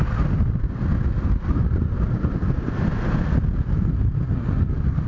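Wind buffeting a microphone inside a motorcycle helmet at about 60 km/h: a steady, dense low rumble, with the motorcycle and road noise mixed in.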